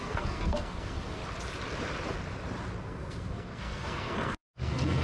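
Steady wind noise on the microphone with a low hum under it, one sharp click about half a second in, and a brief dead-silent dropout shortly before the end.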